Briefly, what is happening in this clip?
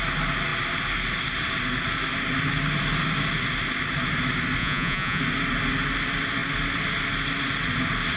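Ski-Doo MXZ 600 XRS snowmobile running at a steady speed: a constant engine and track drone that does not rise or fall.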